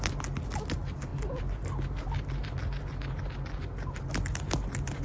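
A guinea pig chewing leafy greens up close: a fast, irregular run of small crisp crunches and clicks as it bites and munches the leaves, over a low steady hum.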